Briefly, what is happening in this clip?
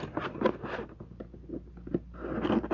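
Packaging being handled and opened: crinkling and rustling of plastic wrap and cardboard in two longer stretches, with scattered clicks and taps as boxes and their contents are picked up and set down.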